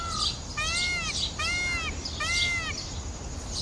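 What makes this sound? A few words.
peafowl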